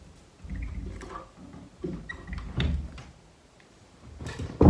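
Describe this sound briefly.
A few dull thumps and knocks in a small room.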